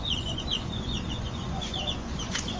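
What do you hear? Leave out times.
A brood of baby chicks peeping continuously: a dense stream of short, high-pitched cheeps, several at a time, with a few soft clicks among them.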